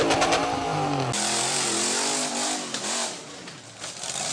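Off-road rock-crawler buggy engines revving hard, the engine note rising and falling. The sound changes abruptly about one and a half seconds in, where one clip gives way to the next.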